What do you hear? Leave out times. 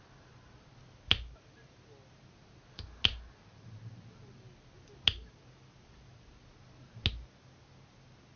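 Diamond painting pen setting resin drills one at a time onto the adhesive canvas.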